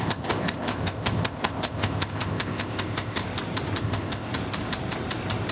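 Gravure ink pump with automatic viscosity control running: a rapid, even clicking at about six a second over a steady low hum.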